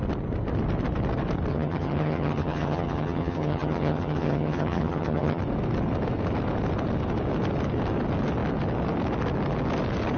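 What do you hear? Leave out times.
Loud wind noise buffeting the microphone of a camera riding on a Honda VFR1200F motorcycle at speed.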